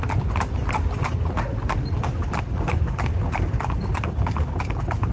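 Hooves of a carriage horse clip-clopping on a hard street in a quick, continuous run of strikes, over a steady low rumble.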